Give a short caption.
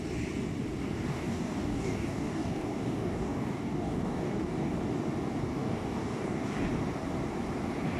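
Rough storm surf breaking and washing up a sand-and-pebble beach with a hurricane approaching.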